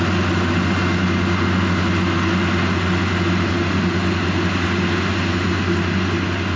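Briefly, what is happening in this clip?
Dewulf RA 3060 self-propelled potato harvester working, its diesel engine running at a steady loud drone with a strong low hum.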